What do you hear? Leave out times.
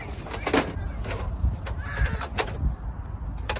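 Thin rolled metal stovepipe being handled and shifted: a series of sharp metallic clicks and ticks, irregularly spaced.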